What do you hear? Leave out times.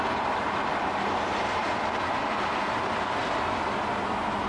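Distant road traffic: a steady hiss of tyres and engines.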